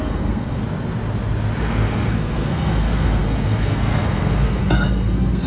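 Steady low rumble of road traffic, with a few brief high-pitched tones near the end.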